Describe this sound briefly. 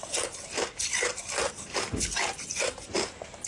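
Hard ice cubes crunched between the teeth.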